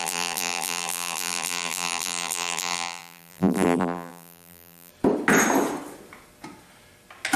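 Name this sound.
hammering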